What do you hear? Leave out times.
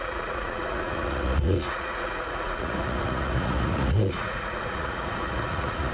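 BMW F10 M5's twin-turbo V8 heard through its cone-filter cold air intake from a microphone behind the front grille: steady intake rush over the engine note.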